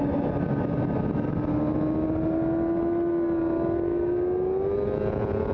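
Sport motorcycle engine heard from a camera mounted on the bike, running hard at speed, its pitch climbing steadily as it accelerates, under a heavy rush of wind noise.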